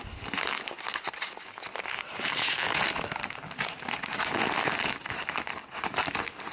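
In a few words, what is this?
tissue paper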